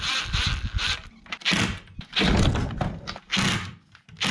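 Makita cordless impact driver driving screws through a steel L-bracket into a wooden frame, running in several short bursts.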